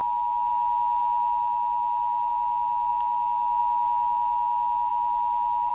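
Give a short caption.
Emergency Alert System required monthly test tones from a radio.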